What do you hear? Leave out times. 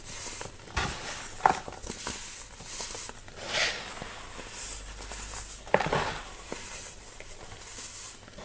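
Blocks of compressed baking soda crushed and crumbled by hand into loose powder: irregular crunches and crumbly crackles.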